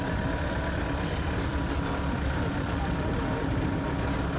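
Vehicle engine running and tyres rolling on a gravel dirt road, heard from inside the cab as a steady drone.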